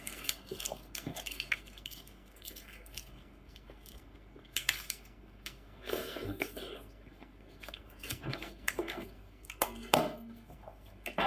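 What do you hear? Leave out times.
Shell of a sauce-soaked braised egg crackling and peeling under plastic-gloved fingers.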